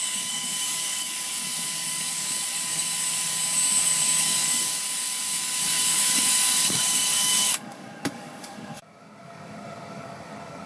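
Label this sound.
power tools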